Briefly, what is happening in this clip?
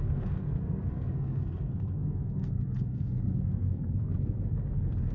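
Steady low rumble of road and engine noise inside the cabin of a Hyundai Verna 1.6 CRDi diesel saloon cruising along a highway.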